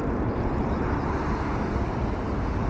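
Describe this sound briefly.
Boeing 777 freighter's twin GE90 turbofan engines at takeoff thrust during the takeoff roll and rotation: a steady, dense rush of jet noise.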